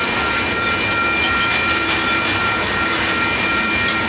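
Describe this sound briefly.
Tank cars of a freight oil train rolling past at a grade crossing: a steady rumble and clatter of wheels over the rails, with a steady high-pitched ringing tone held above it.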